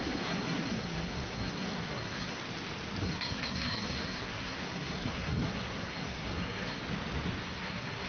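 Wind buffeting a handheld camera's microphone: a steady rushing noise with a rumbling low end, swelling into stronger gusts a little after three seconds and again past halfway.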